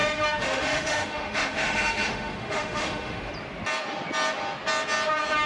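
Truck air horns sounding in quick repeated blasts, about two to three a second, with a low rumble underneath that drops away about three and a half seconds in.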